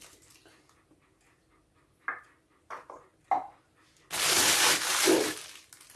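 Kitchen handling sounds: a few light taps and clicks as food is arranged on a metal baking tray, then a louder rustling hiss lasting just over a second, about two-thirds of the way in.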